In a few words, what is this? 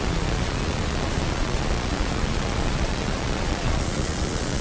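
pink noise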